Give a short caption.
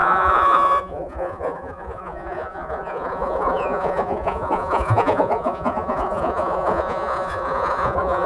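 Flock of chickens clucking and calling in a coop.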